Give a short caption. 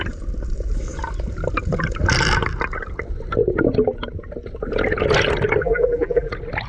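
Muffled underwater water noise picked up by a diver's action camera: a low rumble with soft knocks and faint steady tones.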